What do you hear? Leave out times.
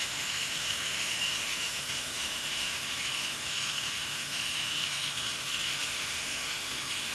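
Oscillating electric toothbrush running with a steady motor hum.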